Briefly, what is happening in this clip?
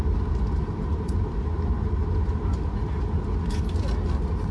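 Cabin noise of a Boeing 737 MAX 8 taxiing, heard from a seat beside the wing.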